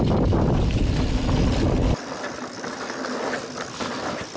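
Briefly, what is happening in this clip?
Mountain bike riding a rocky dirt singletrack, heard from a handlebar-mounted action camera: wind buffeting the microphone, tyres on dirt and stones, and the bike rattling and clicking.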